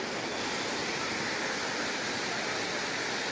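Water spilling steadily over the curved masonry overflow weir of a full village tank and churning into the foaming channel below: a loud, unbroken rush.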